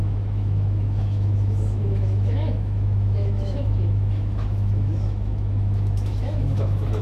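Indistinct chatter of several people over a steady, loud low hum.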